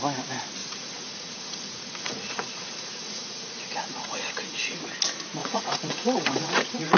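A steady, high-pitched chorus of crickets, with one sharp click about five seconds in and a short cluster of knocks near the end.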